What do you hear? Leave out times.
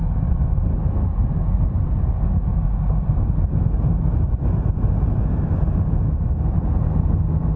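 A car driving along the road: a steady low rumble of engine and tyre noise, with an engine tone that swells a little at times.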